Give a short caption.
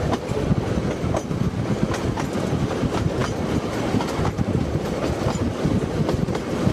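Heritage steam train running along the line, heard from on board an open carriage: a steady rumble with wheels clicking over the rail joints.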